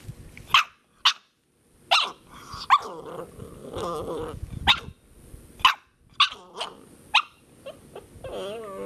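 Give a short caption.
Shar-pei puppy barking.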